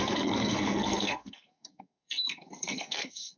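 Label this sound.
sewing machine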